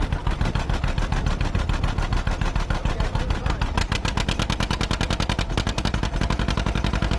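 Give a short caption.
1952 John Deere B's two-cylinder engine working hard under load as it pulls a weight-transfer sled, its exhaust firing in a rapid, even popping.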